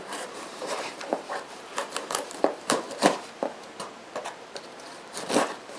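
Scissors cutting through plastic packing tape on a cardboard box: a faint, irregular run of short snips and crackles as the blades work along the seam.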